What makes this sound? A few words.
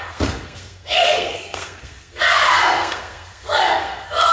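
cheerleaders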